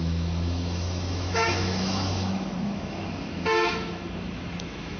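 Two short vehicle-horn toots, about two seconds apart, over a low steady hum that stops about halfway through.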